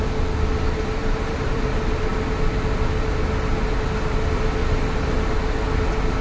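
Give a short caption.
Cabin noise inside a moving passenger vehicle: a steady low engine and road rumble with a constant hum over it.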